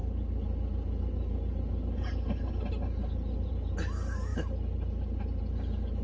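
Narrowboat's inboard diesel engine running steadily, a constant low hum. A brief high-pitched sound about three and a half seconds in.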